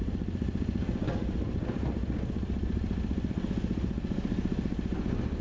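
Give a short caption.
Heavy diesel engines of concrete mixer trucks and site machinery running steadily, with a few knocks and clanks.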